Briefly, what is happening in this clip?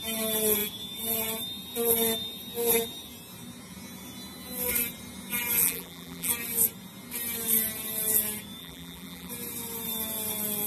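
Dremel rotary tool with a wheel bit running and carving into foam insulation board. Its whine dips in pitch each time it is pressed in.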